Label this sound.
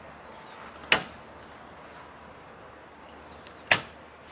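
insects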